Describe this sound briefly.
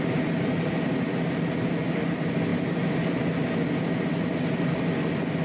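Helicopter in steady flight heard from inside the cabin: a loud, unchanging engine and rotor drone with a thin steady whine above it.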